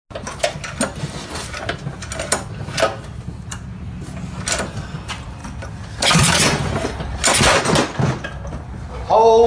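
Small single-cylinder Predator 224 engine being pull-started: the recoil starter rope is yanked twice, about a second apart, the engine turning over briefly without catching, a hard start. Before the pulls there are light clicks of handling, and a short voice-like sound comes near the end.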